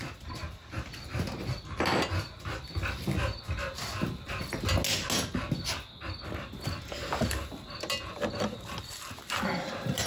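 Jumper-cable clamps being unclipped and handled: a few sharp clicks and clanks, the loudest about two, five and eight seconds in, with quieter rustling and handling noise between.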